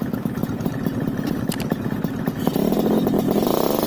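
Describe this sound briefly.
Yamaha RX-King two-stroke single-cylinder engine running through a Mbah Ranto 'kolong' underbelly exhaust.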